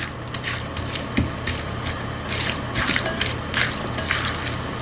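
Silicone spatula stirring and folding a wet tuna, tomato and onion salad in a bowl: an irregular series of soft, wet squishes and scrapes, a few a second, over a low steady hum.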